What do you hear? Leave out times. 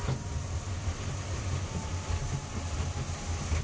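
Honda 115 outboard motor running steadily with the boat under way, a continuous low rumble under the rush of wind and water.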